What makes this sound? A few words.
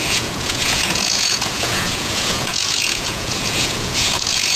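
ratchet wrench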